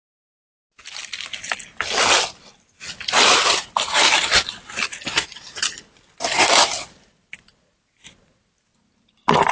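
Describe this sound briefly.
Crackling, rustling handling noise from a plastic container and dry leaves.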